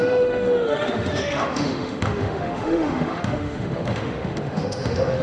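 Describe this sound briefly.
Live basketball game in a gymnasium: a ball bouncing on the hardwood floor, short high sneaker squeaks, and players' and spectators' voices echoing in the hall.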